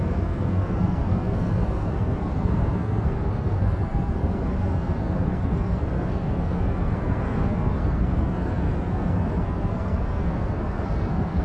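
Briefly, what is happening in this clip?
Steady low rumble of a car on the road with road noise, unchanging throughout.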